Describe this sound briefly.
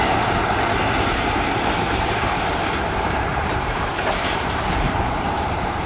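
Heavy diesel construction machinery running steadily, a continuous engine drone with faint intermittent clanks.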